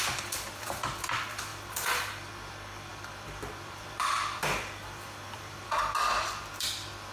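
Dishes and metal kitchen utensils clattering: a series of sharp knocks and clinks with short ringing, coming in small clusters, over a steady low hum.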